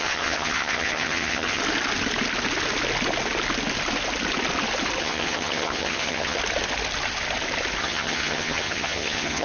Rue de la Grenette, Chambéry, France - Fontaine
Le tour de la fontaine de la place de la Grenette arrivée avec mon vélo à grelots.